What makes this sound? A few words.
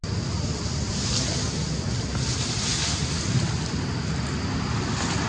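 ambient noise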